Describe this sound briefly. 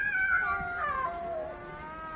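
Two cats caterwauling at each other in a face-off: long, drawn-out wavering yowls, the threat calls that come before a cat fight.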